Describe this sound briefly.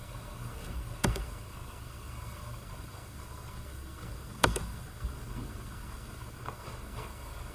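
Steady low background hum, with a few sharp computer mouse clicks through it.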